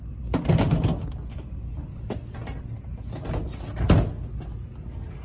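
A few knocks and clatters as a stainless steel simplehuman trash can is handled and pulled from a shelf. The loudest knock comes about four seconds in.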